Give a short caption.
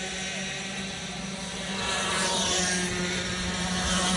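Racing kart engines running at speed on a circuit, their pitch rising and falling as the karts pass and accelerate.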